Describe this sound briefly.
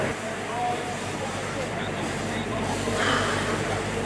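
Venison sizzling in a frying pan on a gas stove, under the chatter of people nearby and a steady low hum.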